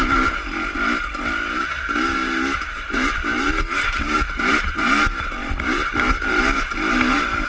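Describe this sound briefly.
GasGas 250 dirt bike engine chugging under load up a steep dirt climb, its revs rising and falling over and over as the throttle is worked, with occasional knocks from the bike over rough ground.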